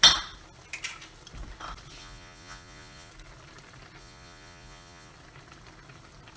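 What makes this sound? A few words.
kitchenware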